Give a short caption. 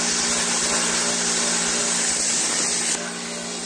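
Cheap plasma cutter cutting through a steel car frame.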